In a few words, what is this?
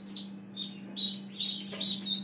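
duckling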